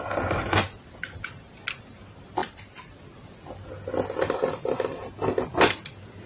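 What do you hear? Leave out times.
Cardboard and paper being handled and cut on a wooden table: scattered taps and clicks, with three short bursts of scraping rustle.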